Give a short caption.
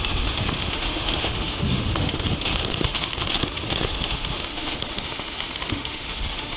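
Mountain bike rolling over a dirt and gravel track, tyres crackling and the bike rattling in many small clicks, with a steady low rumble underneath.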